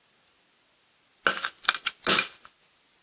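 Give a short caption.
Plastic aerosol-can cap striking ceramic wall tiles in a series of sharp, irregularly spaced taps, some in quick pairs, as cockroaches are crushed against the tiles.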